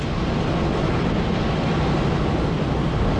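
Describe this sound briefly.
Old motorhome's engine running steadily, back in running order after sitting for more than ten years.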